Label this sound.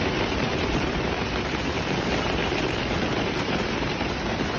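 rain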